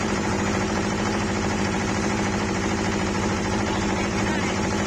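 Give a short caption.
Twin-cylinder engine of a ROXVEL 20 kVA generator set running steadily at constant speed, loud and even, with the generator producing mains voltage.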